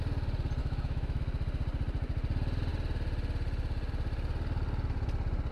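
Yamaha MT-15's single-cylinder engine running steadily at idle, close and loud, holding an even pitch throughout.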